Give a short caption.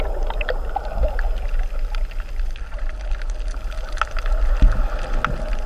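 Muffled underwater sound of wave surge churning over a shallow reef, heard through a camera's waterproof housing: a steady low rumble with many small crackles of bursting bubbles.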